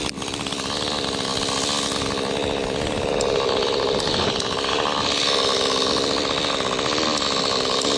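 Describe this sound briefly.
Two-stroke chainsaw running steadily under load while cutting.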